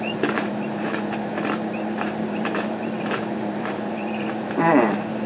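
Crunchy roasted corn nuts being chewed close to the microphone: irregular crisp crunches throughout, over a steady hum. A short falling vocal sound comes about four and a half seconds in.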